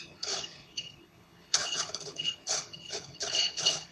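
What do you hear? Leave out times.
Metal fork scraping and clinking against a glass bowl while stirring powder.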